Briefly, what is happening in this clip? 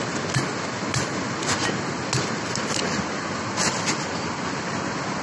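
Sharp irregular cracks and knocks of wild bamboo shoots being chopped and broken open.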